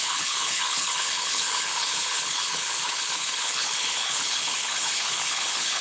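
Steady, even hiss with no rhythm or clicks.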